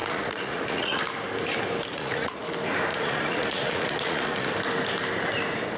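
Table tennis ball clicking off sandpaper-faced paddles and the table in a rally, a sharp tap every half second to second, over a murmur of voices.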